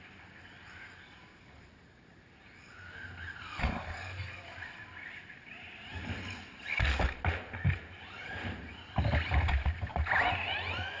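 Radio-controlled cars driving on carpet close by: motor whine that rises in pitch, tyre and chassis noise, and sharp knocks from the cars hitting things. A single knock comes about three and a half seconds in, two loud knocks follow past the middle, and a busy burst of knocks and rising whines comes near the end.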